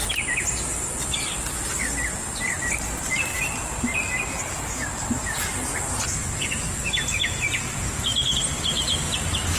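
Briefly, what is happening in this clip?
Small songbirds chirping and twittering in short, scattered calls, over a steady high whine and outdoor background noise.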